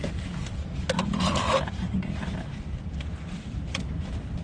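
Handling noise from a cut-down plastic soda bottle being used as an oil-drain funnel: a short rustling scrape about a second in, then a few light clicks, over a low steady rumble.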